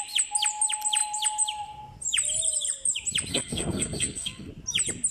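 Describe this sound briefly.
Clay nightingale whistle blown in warbling trills.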